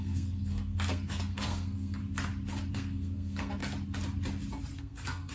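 Tarot cards being shuffled by hand: a faint run of quick, irregular card flicks and taps over a low steady hum.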